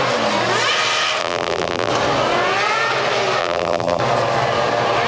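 A field of 2010 Formula One cars with 2.4-litre V8 engines accelerating hard away from the race start. Many engine notes overlap, each climbing in pitch and dropping back as the cars change up through the gears while they pass.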